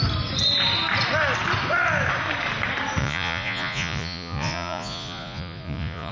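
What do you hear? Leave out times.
Pickup basketball game on a hardwood gym floor: a ball bouncing over and over, with occasional short, high sneaker squeaks and players' and spectators' voices echoing in the hall.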